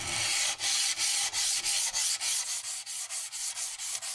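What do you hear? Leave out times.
Hand sanding of a wooden knife handle with abrasive paper.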